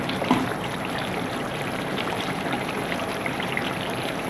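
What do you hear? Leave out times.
Chicken curry simmering and sizzling steadily in a non-stick pan, its oil risen to the top of the gravy as the dish nears done, with a few light knocks of a wooden spatula stirring it.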